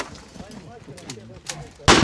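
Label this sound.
pistol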